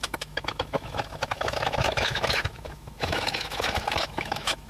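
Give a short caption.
Irregular clicks, taps and rustles of hands taking apart a small LED projector: plastic housing parts knocking and wires and connectors being pulled around the circuit board.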